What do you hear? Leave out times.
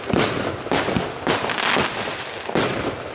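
An 80-shot, 1-inch consumer firework cake firing in a rapid, continuous barrage.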